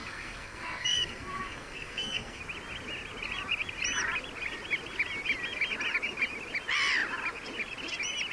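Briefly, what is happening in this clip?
A large flock of coastal waterbirds, geese among them, calling all at once in a dense, unbroken chatter, with louder single falling calls standing out over it now and then.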